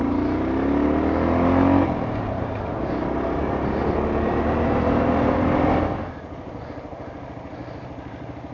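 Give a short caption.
Dirt bike engine running under the rider.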